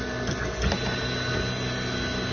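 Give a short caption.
Stepper motors of a homemade 3D printer whining as the axes drive during an auto-home: steady motor tones that change pitch in steps several times.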